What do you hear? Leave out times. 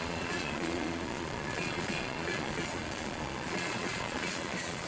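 Freight train of tank cars rolling past close by, its steel wheels running over the rails in a steady, loud rolling noise.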